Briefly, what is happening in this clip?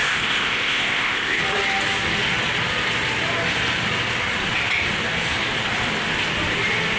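Soy-glazed pork belly sizzling steadily on a round stovetop grill pan over a gas burner.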